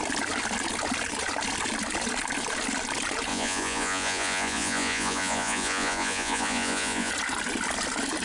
Capuchos Sintra, Lisbon, water fountain
Capuchos Convent, water fountain, forest, Sintra
Sintra, Portugal